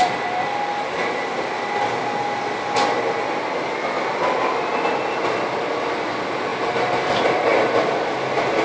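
Several electric model trains running around a large toy layout: a steady rumble of wheels on track with a thin motor whine. Bubble wrap is popped three times, with sharp pops near the start, about two and a half seconds in and about seven seconds in.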